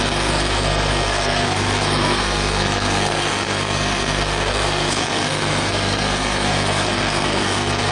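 Steady electrical mains hum with a layer of hiss, the background noise of the recording.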